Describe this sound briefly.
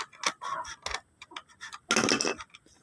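Scattered clicks, taps and scrapes of hands handling small metal parts and copper wire on a homemade coil-and-capacitor stunner board.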